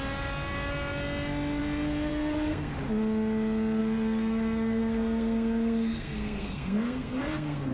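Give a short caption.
Mercedes C300 race car's V6 engine heard from inside the cabin under hard acceleration.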